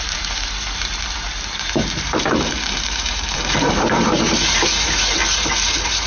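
Tomato and onion stew base sizzling in plenty of oil in a pot, with a wooden spatula stirring and scraping through it several times, more strongly from about three and a half seconds in.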